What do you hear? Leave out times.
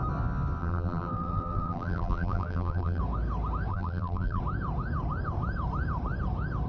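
Ambulance van siren sweeping up and down rapidly, heard from a car following close behind, over steady road and engine rumble; the ambulance is trying to get a truck ahead to yield.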